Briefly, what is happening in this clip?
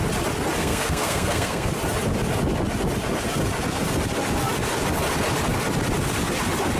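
Wind buffeting the microphone from the open window of a moving railcar, over the train's steady running noise.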